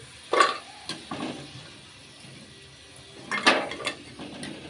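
A steel spoon clinking and scraping against a wok-style frying pan while potato fries are turned in hot oil, over a faint sizzle. There are a handful of short sharp clinks, the loudest about half a second in and again a little past three and a half seconds.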